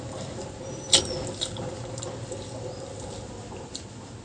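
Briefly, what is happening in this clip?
Close-up eating sounds: wet clicks and squelches of rice and dal being mixed and squeezed by hand, with chewing and lip smacks, a few sharper clicks standing out.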